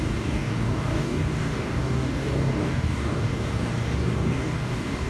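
Steady low background rumble with no distinct single event.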